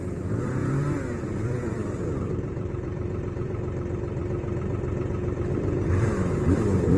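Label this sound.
chainsaw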